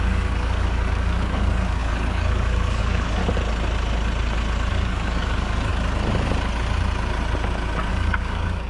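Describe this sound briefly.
Telehandler engine running steadily close by as the machine carries a block of steel on its forks and sets it on a trailer.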